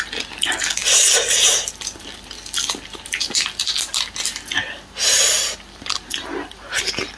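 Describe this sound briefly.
Close-up eating sounds: cooked prawns being peeled by hand, with many small cracks and crackles of shell, and wet chewing. The clicks are scattered and irregular, with a few longer crunchy stretches.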